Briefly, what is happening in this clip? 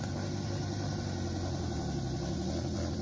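A procession of motorcycles riding past one after another, Harley-Davidson touring bikes and sport bikes among them. The engine note rises and falls in pitch as each bike passes.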